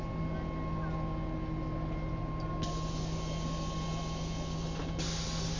l'viv, trolleybus ride - line 10 from sykhiv to the university (part II)